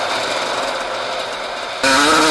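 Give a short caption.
1996 Yamaha YZ125's 125 cc two-stroke single-cylinder engine.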